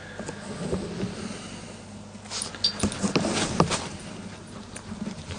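A small dog sniffing and moving about on a bed, with soft rustling of the bedding. It is faint at first, then a run of rustles and light clicks comes in the middle.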